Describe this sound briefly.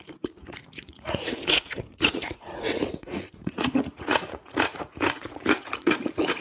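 A person eating ramyeon noodles up close to the microphone.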